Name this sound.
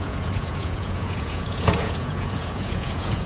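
insect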